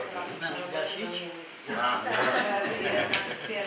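Cake fountain sparklers fizzing as they are lit, under voices talking in the room, with a sharp click about three seconds in.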